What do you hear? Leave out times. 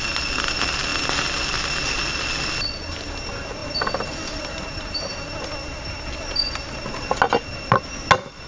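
A cleaver chopping on a wooden board.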